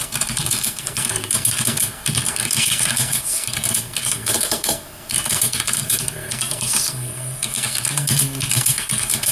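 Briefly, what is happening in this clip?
Typing on a computer keyboard: two fast runs of keystrokes.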